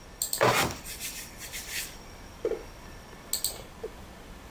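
A few computer mouse clicks: the loudest under a second in, then a quick double click about three and a half seconds in, over quiet room tone.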